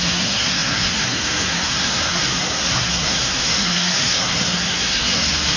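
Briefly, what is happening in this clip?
Steady machine hum: a constant low tone over an even hiss.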